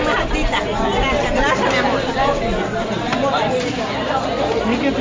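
Several people talking at once: overlapping conversation with no single voice standing out.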